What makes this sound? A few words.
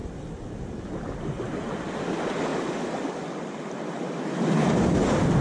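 ocean waves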